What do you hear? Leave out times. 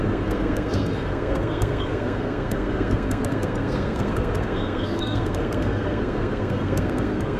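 Laptop keyboard keys clicking at an irregular pace as a sentence is typed, over a steady background hiss. A few short, faint high chirps.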